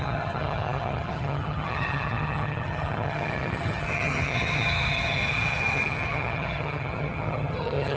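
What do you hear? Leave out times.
Loud, echoing background din of a large indoor sports hall: many voices talking at once, with scattered knocks such as balls bouncing.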